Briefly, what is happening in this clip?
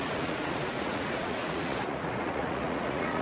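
Whitewater river rapids rushing in a loud, steady noise.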